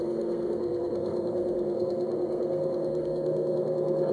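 A four-pole monopole pulse motor (Bedini-style energizer) running and driving a 400 W wind generator: a steady machine hum of several pitches with a fast, even pulsing flutter. It gets a little louder in the second half.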